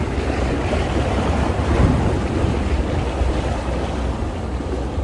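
Small waves washing and splashing against a rocky seawall, swelling about one and a half seconds in, over the low steady hum of a boat engine.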